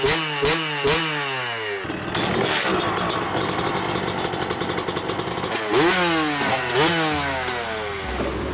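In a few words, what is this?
dirt bike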